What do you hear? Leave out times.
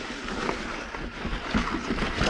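Mountain bike rolling down a rocky dirt singletrack: tyres crunching over stones and pine needles, with frequent rattles and knocks from the bike over bumps. Wind rumble on the microphone underneath.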